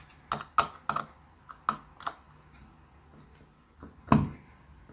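Scattered light clicks and taps of small plastic and metal parts being handled and pulled out while a mini USB fan is taken apart, with one louder click about four seconds in.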